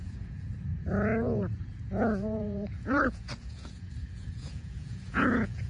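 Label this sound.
puppy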